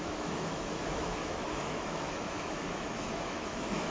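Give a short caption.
Moscow Metro train running, heard from inside the passenger car: a loud, steady rumble of wheels and running gear.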